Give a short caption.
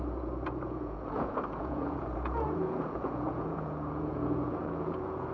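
Jeep Wrangler engine running at low revs while crawling over a rocky trail, heard from inside the cab; its pitch steps up and down several times as the throttle changes. Scattered sharp clicks and knocks are heard over it.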